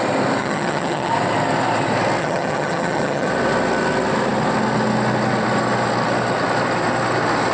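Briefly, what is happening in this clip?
New Holland T7070 tractor's 6.7-litre NEF diesel engine, tuned for extra boost and power, running steadily and loudly through an open exhaust pipe.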